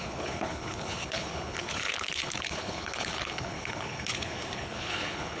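Plastic bag of shredded cheese crinkling and rustling in short irregular bursts as it is handled. Near the end a steady low hum sets in.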